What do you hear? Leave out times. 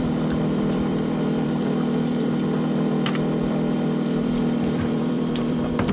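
A small fishing boat's engine running steadily with an even hum, and a few light clicks and knocks from handling the catch.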